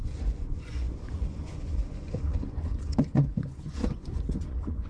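Low, uneven rumble of wind buffeting an action camera's microphone, with a few short knocks near the middle.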